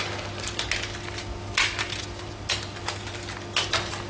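Scattered light crackles and ticks from crumpled paper slips being let go from the hands and dropping to the floor, the sharpest about two seconds in, over a low steady hum.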